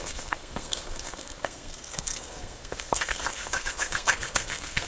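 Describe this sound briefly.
Chopsticks stirring sauce-coated black bean instant noodles in a paper bowl.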